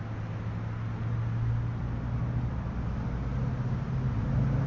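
An engine running steadily with a low hum, stepping up slightly in pitch near the end.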